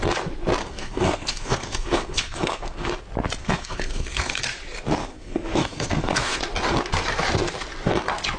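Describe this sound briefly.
Close-miked crunching and chewing of frozen ice dusted with matcha powder: a fast, unbroken run of crisp cracks and crunches as the ice is bitten and ground between the teeth.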